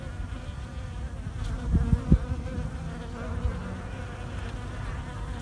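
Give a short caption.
Bees buzzing close to the microphone, a steady hum that wavers in pitch.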